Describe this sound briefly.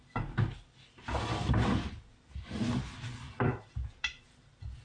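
A long, thin wooden rolling pin rolls back and forth over starch-dusted baklava dough on a wooden board.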